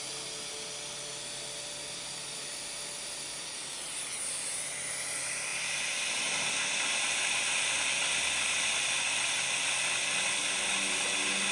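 High-speed dental handpiece (dentist's drill) running with its water spray, cutting tooth for a crown preparation: a steady high whine. About four and a half seconds in, its pitch slides and it then runs a little louder.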